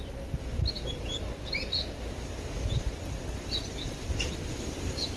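Small birds chirping in short, scattered calls over a steady low background rumble, with a couple of soft low thumps.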